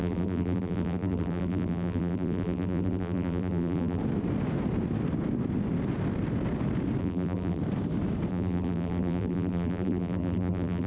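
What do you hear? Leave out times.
Steady wind rushing over the microphone, with the inline-four engine of a Honda CB1300SB motorcycle running underneath as it rides along.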